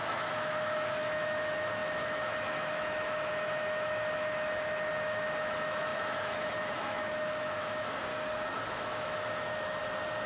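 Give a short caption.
GIDUE MASTER Combat flexo label press running: a steady mechanical hum and hiss with a high, even whine of several tones.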